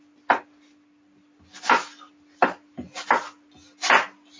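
Cut pieces of green apple dropping one by one into an empty plastic blender cup: about seven short, sharp knocks at irregular intervals.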